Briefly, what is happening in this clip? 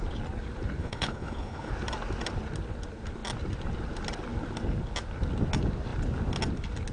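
Bicycle riding over a rough sandy track, with frequent irregular clicks and rattles from the bike and wind rumbling on the handlebar-mounted microphone.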